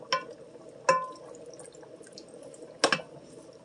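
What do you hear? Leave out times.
Wooden spoon stirring a thick, wet tomato, corn and cheese mixture in an enamel Dutch oven, with half a dozen scattered knocks and clinks of the spoon against the pot, over a steady low hum.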